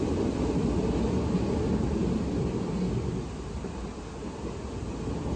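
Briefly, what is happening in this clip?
Interior running noise of a 2023 Siemens LRV4 light-rail car under way: a steady low rumble that swells and eases several times.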